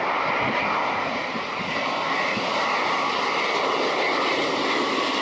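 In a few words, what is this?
jet airliner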